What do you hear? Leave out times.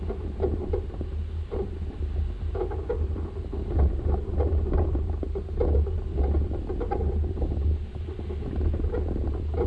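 Low rumble of a vehicle driving slowly over a rough, rutted dirt road, with many irregular knocks and rattles as it bumps along.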